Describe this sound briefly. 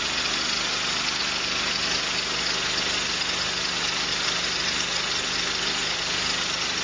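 The small gas engine of a V-Tex texture sprayer running steadily, driving the machine's hose pump.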